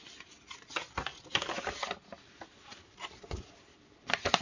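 Paper instruction leaflet rustling and crinkling as it is handled and unfolded, loudest about one and a half seconds in and again near the end.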